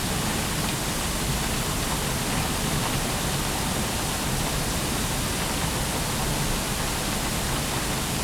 Königsheide, Südostallee, Berlin - ground water treatment plant
Königsheide forest, sound of a ground water treatment plant at work
(Sony PCM D50, DPA4060)